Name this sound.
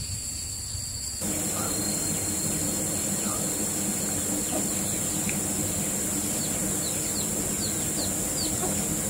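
insects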